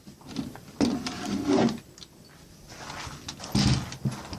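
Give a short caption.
Metal clicks, rattles and knocks from a Chinese-made Dragunov SVD rifle being handled as a bipod is fitted to it.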